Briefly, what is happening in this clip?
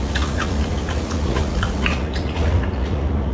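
A person chewing and smacking a mouthful of food close to the microphone.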